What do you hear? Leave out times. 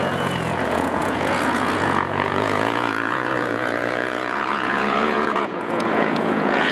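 Racing quad (ATV) engines running hard at high revs as riders go by on a motocross track, the pitch rising and falling with the throttle.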